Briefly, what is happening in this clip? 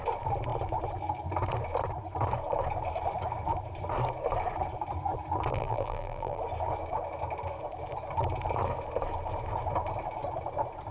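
Electric-powered Allis-Chalmers Model G tractor working a row with a basket weeder: a steady running hum with irregular rattling and clicking throughout.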